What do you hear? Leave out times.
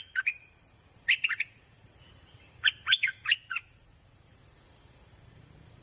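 Stripe-throated bulbul singing.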